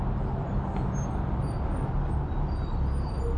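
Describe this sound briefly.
Steady street traffic: car and bus engines running and passing along the avenue, a constant low rumble with no break.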